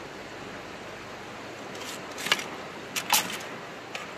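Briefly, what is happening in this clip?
Stream water running steadily.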